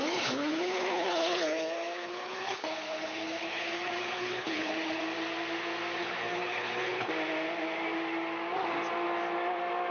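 Porsche 997 GT3 rally car's 3.6-litre flat-six engine at high revs, loud. Its pitch wavers at first as the car slides through a corner, then climbs and holds high, broken by a few brief dips.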